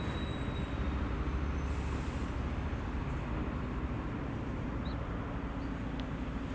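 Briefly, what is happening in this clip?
City street traffic.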